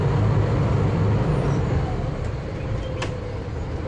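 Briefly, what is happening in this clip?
Bus engine running steadily under way as the bus drives straight along a street, a low drone with a steady whine over it.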